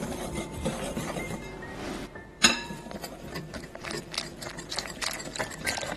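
Wire whisk stirring dry flour in a glass bowl, clinking and scraping against the glass. A sharp clink about two and a half seconds in, then quick repeated taps as milk is poured in and whisked into the flour.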